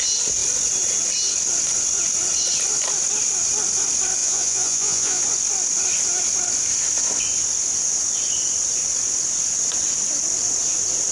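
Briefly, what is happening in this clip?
Steady, high-pitched droning of insects.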